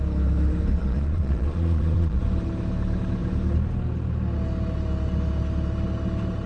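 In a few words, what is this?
mini excavator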